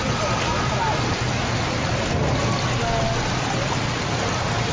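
Steady splashing of thin water streams pouring from a spray pipe into a live shellfish tank of clams and mussels, with a brief low thump about two and a half seconds in.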